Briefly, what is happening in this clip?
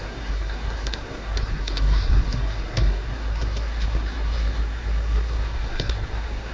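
Computer keyboard keys and mouse buttons clicking, scattered single and paired clicks with pauses between, over a low steady hum.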